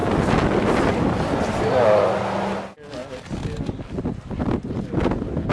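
Wind buffeting the microphone, loud and rumbling for about three seconds, then cut off abruptly and followed by lighter, gusting wind noise.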